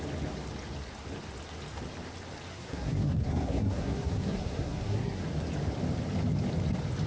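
Rain with rolling thunder: a steady rushing hiss over a deep rumble that swells louder about two and a half seconds in.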